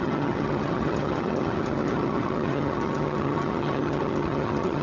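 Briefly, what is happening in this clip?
Izuhakone Railway Sunzu Line electric train running along the track, heard from inside the front of the train.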